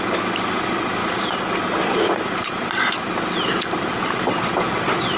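A steady low machine hum like a running engine, with a few short high chirps that fall in pitch and several sharp clicks over it.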